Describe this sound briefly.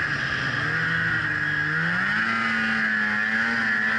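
Snowmobile engine running at a steady pace.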